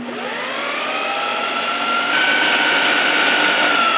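Ninja food processor motor switched on, spinning up with a rising whine and then running at a steady high pitch as it churns cold cream into whipped cream on the way to butter. It gets louder about two and a half seconds in.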